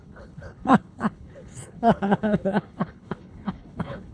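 A man laughing in a string of short chuckles, coming quicker about two seconds in.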